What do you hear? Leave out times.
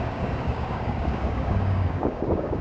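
Wind buffeting an open-air microphone over the steady low rumble of a Ford F250 pickup driving on the road, heard from a camera mounted in the truck's open bed.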